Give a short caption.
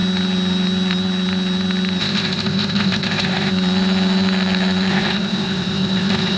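X550AIOP quadcopter's electric motors and propellers buzzing steadily in flight, heard from the camera mounted on the craft, with a high steady whine above the hum.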